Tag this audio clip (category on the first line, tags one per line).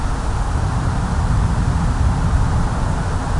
Soundscapes > Nature
alice-holt-forest
natural-soundscape
raspberry-pi
soundscape
phenological-recording
meadow
nature
field-recording